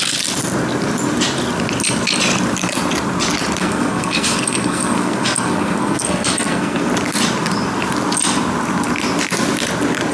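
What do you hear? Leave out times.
Domestic cat crunching dry kibble: irregular crisp crunches over a steady low hum.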